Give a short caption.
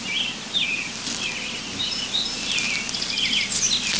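Woodland ambience: many small birds chirping and twittering irregularly, with a couple of faint sharp clicks.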